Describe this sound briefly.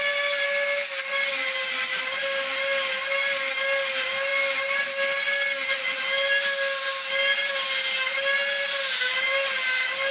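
Dremel rotary tool on a flex shaft running with a high steady whine, a diamond burr grinding wet stone. For most of the time the pitch wavers and dips as the burr is pressed into the rock.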